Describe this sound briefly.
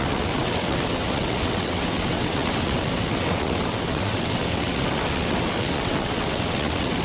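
Steady rush of wind over the microphone of a motorcycle riding at highway speed, about 85 to 110 km/h in sixth gear, loud enough to bury the engine note.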